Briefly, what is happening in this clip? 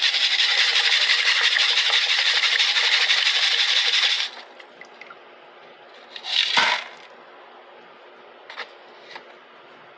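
Wet gravel rattling and water sloshing as a plastic classifier sieve is shaken in a bucket of water, sifting gold-bearing concentrates during cleanup.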